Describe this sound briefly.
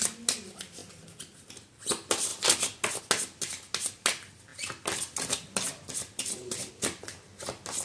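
A deck of tarot cards shuffled by hand.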